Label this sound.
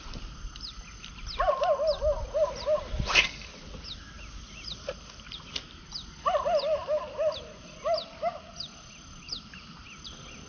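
animal call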